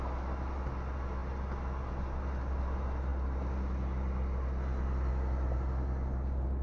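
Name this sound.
truck engine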